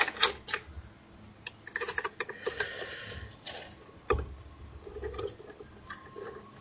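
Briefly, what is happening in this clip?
Irregular small metallic clicks and ticks as a hex key is fitted into and turned in small screws, loosening the screws of the Z-axis stepper motor mount and flex coupling.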